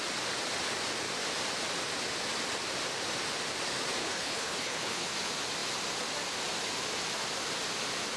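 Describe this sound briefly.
Whitewater of a cascading woodland stream rushing over boulders: a loud, steady, unbroken rush of falling and tumbling water.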